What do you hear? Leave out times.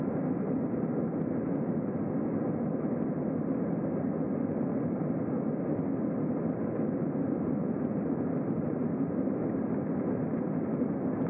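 Steady cabin noise of an Airbus A321 climbing after takeoff: the jet engines at climb power and rushing air, heard inside the cabin, loud and unchanging.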